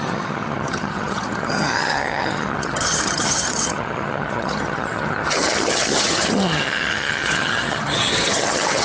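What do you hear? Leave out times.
Hooked fish being played on a spinning rod: the reel being wound and the fish splashing at the surface as it is drawn to the bank, over a steady hiss.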